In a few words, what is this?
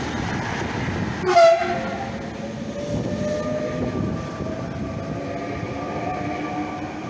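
train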